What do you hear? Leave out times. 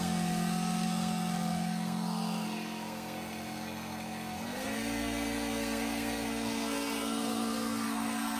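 O.S. FR5-300 five-cylinder four-stroke glow radial model aircraft engine running on a test stand and spinning its propeller.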